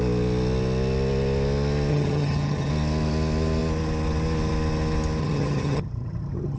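Puch Maxi moped's 50cc two-stroke single-cylinder engine running hard under way, its pitch sagging slowly, with wind rush on the microphone. The sound cuts off suddenly about five and a half seconds in, giving way to a quieter engine and wind sound.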